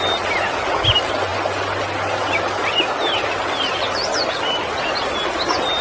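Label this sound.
waterfall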